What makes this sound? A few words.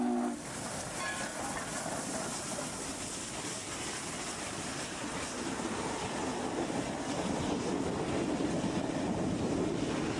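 steam train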